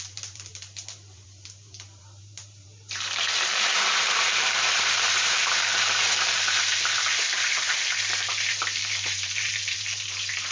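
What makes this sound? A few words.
frying food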